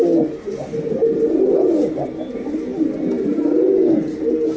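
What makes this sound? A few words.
pigeon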